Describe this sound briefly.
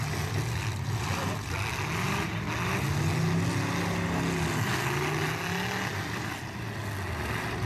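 Demolition derby cars' engines revving, several at once, their pitch rising and falling again and again over a steady loud din.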